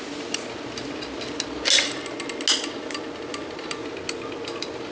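Caulking gun clicking as its trigger is worked to push out a bead of black silicone sealant. Faint, fairly regular ticks, with two sharper clicks about one and a half seconds in and a second later.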